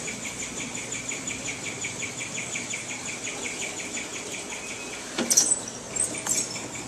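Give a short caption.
Guinea pig chirping.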